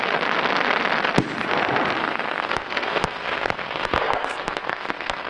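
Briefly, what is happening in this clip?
Aerial fireworks display.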